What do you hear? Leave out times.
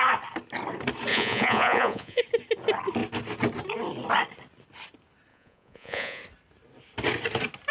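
An American Staffordshire terrier puppy growling, yipping and barking as it tussles with a metal snow shovel.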